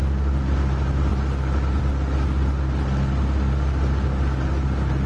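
Motorboat engine running steadily, a continuous low hum with an even rushing noise of wind and water over it.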